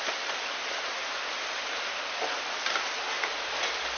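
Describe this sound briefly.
Steady rain falling on a glass window pane: an even hiss, with frequent sharp taps of single drops striking at irregular moments.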